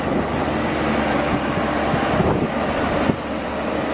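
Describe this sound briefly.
Diesel engine of a 2010 New Holland TV6070 tractor running steadily as the tractor drives slowly along.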